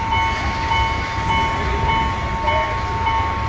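Railway level-crossing warning bell ringing with an even beat of a little under two strokes a second, signalling that a train is approaching the crossing.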